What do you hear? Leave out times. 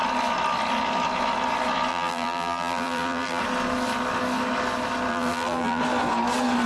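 Commercial dough mixer running steadily, its motor humming as the dough hook churns flour for twisted-doughnut dough.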